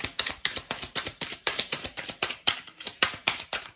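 Tarot card deck being shuffled by hand: a quick, even run of card slaps, about seven or eight a second.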